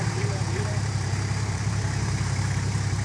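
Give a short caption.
Nissan Patrol GR Y60 engine running at low revs as the 4x4 crawls up out of a deep muddy rut.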